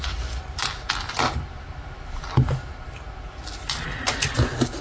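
Light, scattered clicks and taps of metal costume jewelry being handled: a gold-tone chain necklace and pendant clinking against fingers and rings.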